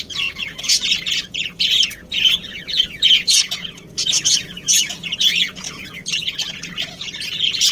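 Budgerigars chirping and chattering in a dense stream of rapid, overlapping chirps. The sound cuts off abruptly just before the end.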